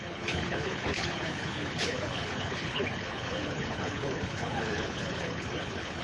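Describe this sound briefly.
Outdoor crowd noise: many people talking at once, none of it clear enough to pick out words, over a steady low rumble with scattered clicks and knocks.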